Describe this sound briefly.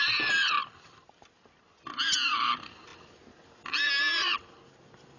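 Warthog squealing in distress while held in a leopard's bite.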